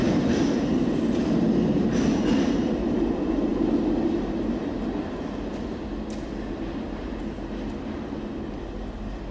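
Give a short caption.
A CP class 1400 diesel locomotive and its passenger coaches run past in a tunnel.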